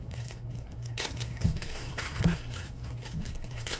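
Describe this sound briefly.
Trading card pack wrapper being torn open and crinkled by hand, with the cards handled and knocked on the table.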